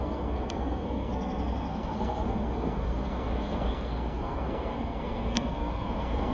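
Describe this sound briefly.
Steady rumble of road traffic.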